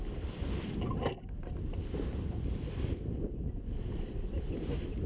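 Heavy wind buffeting the microphone over the rush and splash of water along a sailboat's bow as it crosses a wake, with one sharp knock about a second in.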